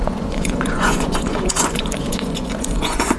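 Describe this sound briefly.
Close-miked mouth sounds of eating marinated whole shrimp: a dense run of short wet clicks and smacks from biting, sucking and chewing, over a steady low hum.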